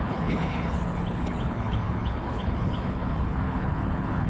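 Steady low outdoor rumble with a faint steady whine under it, and a quick run of about six faint high chirps in the middle.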